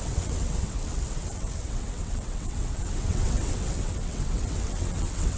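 Airflow of speedflying flight rushing over the camera microphone: loud, unsteady wind rumble with a steady high hiss.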